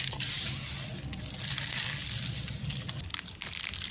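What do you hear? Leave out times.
Dry soap being crushed: a dense, continuous run of crunching and crackling as the soap breaks and crumbles.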